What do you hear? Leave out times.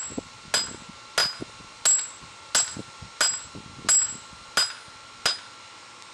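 Hand hammer striking hot steel on a round block anvil to shape a spear head's blade, each blow with a bright metallic ring.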